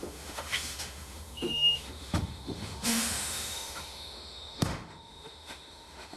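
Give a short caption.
Rebuilt AEM-7 electric locomotive's equipment running with a steady electrical hum made of several fixed tones.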